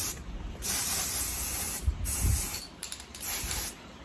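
Citadel Chaos Black aerosol spray paint can hissing in bursts as black primer is sprayed onto a miniature: a short burst at the start, a longer one of over a second, another shorter one, then several quick squirts before it stops near the end.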